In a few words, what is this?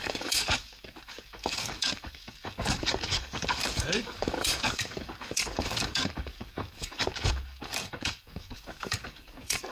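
work sounds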